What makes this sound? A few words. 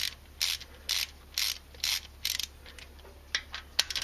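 ratcheting wrench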